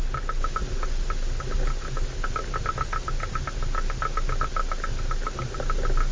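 4x4 driving slowly over a rough stony track: a low engine rumble under a fast, uneven rattle of clicks.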